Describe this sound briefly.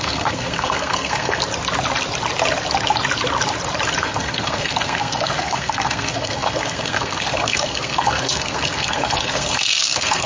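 Water trickling steadily.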